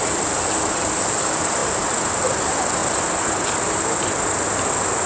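Insects chirping in a steady, high-pitched chorus.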